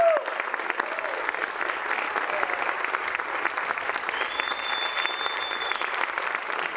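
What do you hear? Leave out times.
Audience applauding steadily, a dense continuous clapping.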